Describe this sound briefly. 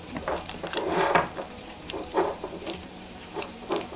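Hands handling a car-stereo wiring harness: wires rustling and plastic plug connectors clicking as they are pushed together, with a few sharp clicks.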